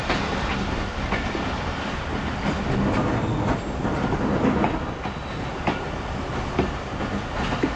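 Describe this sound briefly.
Passenger train coach running on the rails as it pulls out of a station: a continuous rumble with wheels clattering irregularly over rail joints.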